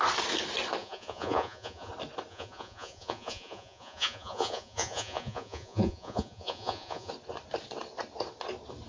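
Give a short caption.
A person chewing and eating close to the microphone, with many short, wet mouth clicks and smacks.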